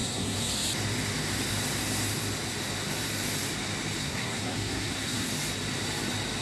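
Water boiling in a steel pot on the stove, a steady hiss, with beet pieces simmering in it after a brief change about half a second in.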